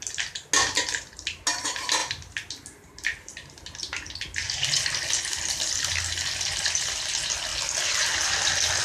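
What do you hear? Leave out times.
Chicken pieces deep-frying in hot oil in an iron kadai: a crackling sizzle while the cooked batch is lifted out with a wire-mesh skimmer.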